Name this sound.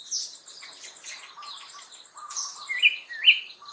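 bird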